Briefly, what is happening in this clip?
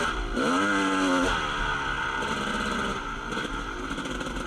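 Dirt bike engine being ridden hard, revving up again and again as the throttle is opened and shut, with several louder bursts of throttle.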